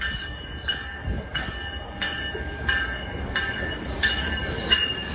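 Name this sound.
train bell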